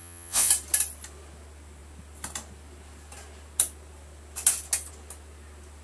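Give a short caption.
Steel tape measure being handled on a granite slab: a scattering of short, sharp clicks and taps as the blade is pulled out and laid against the stone.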